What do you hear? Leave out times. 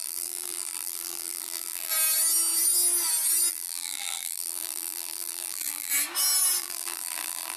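Handheld rotary tool running at high speed with a small sanding drum, grinding against a metal knife bolster. It gives a steady whine over a rasping hiss, and its pitch sags briefly a few times as the drum is pressed into the metal.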